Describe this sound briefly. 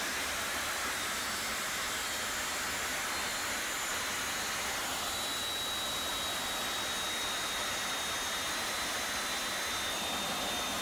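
RU-19A-300 small turbojet engine running on a test stand.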